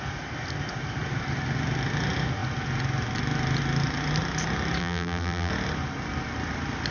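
Distant traffic rumble that swells about three and a half seconds in and then eases off, with a few faint clicks.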